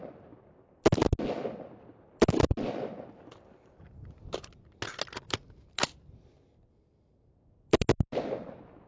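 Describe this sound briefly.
Rifle fired in quick doubles: seven pairs of shots.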